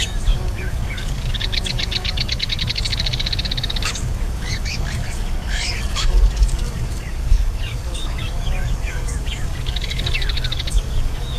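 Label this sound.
cardinal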